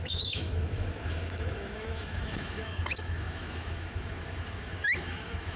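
Green-naped lorikeet giving three short, high chirps, the later ones sweeping quickly upward, the last and loudest near the end.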